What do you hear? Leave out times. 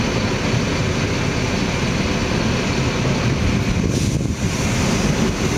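Garbage truck's diesel engine running steadily at the curb.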